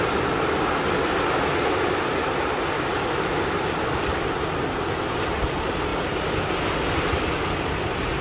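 Steady wash of sea water and surf along a rocky shore, with wind on the microphone.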